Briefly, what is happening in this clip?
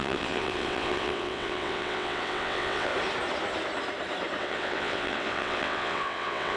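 Long freight train of covered coil wagons and flat wagons rolling steadily past, its wheels rumbling and clattering on the rails, with a steady high squealing tone from the wheels running over it.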